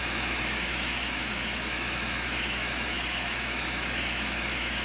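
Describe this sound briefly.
Tool and cutter grinder wheel running, with a high-speed-steel single-lip countersink making first light grinding contact as it is fed in.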